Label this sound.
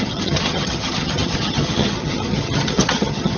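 cloth wiping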